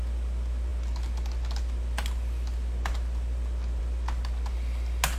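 Typing on a computer keyboard: scattered, irregular keystrokes starting about half a second in, the loudest one near the end, over a steady low hum.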